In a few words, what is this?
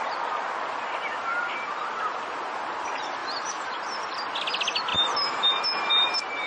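songbird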